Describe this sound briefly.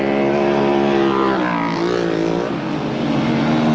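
Dirt bike engines running on the track.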